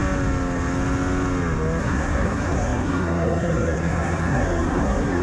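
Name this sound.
snowmobile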